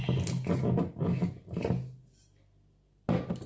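Handling noises and knocks, ending with a single sharp knock about three seconds in.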